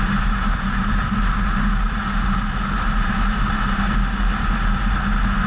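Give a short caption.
BMW K1600GTL motorcycle's inline-six engine running at a steady cruise, with wind rush. The engine's pitch holds nearly even throughout.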